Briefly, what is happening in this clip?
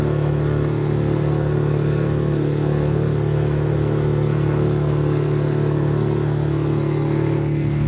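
Suzuki DF6A 6 hp single-cylinder four-stroke outboard running steadily at cruising throttle, pushing a jon boat along. It is fed from an external fuel tank and running smoothly.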